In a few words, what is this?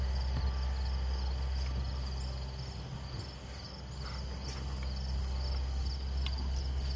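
cricket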